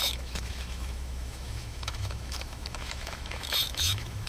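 Handling noise close to the microphone: scattered light clicks and a few short rustles, the loudest near the start and again near the end.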